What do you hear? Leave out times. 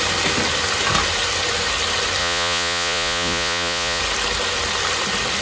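Prawns sizzling steadily in hot oil in a pot, just dusted with turmeric powder.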